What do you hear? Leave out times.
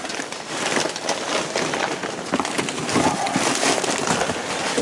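Plastic trash bags and food packaging crinkling and rustling as hands rummage through them, a dense crackling with a few brief pauses.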